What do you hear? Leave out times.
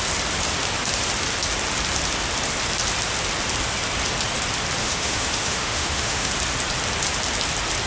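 Steady rain falling, an even hiss of rainfall with many small, sharper drop ticks scattered through it.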